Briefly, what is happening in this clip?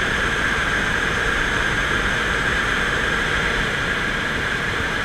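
Steady hiss and hum inside the cabin of a stationary BMW F10 M5, with no rise or fall in pitch.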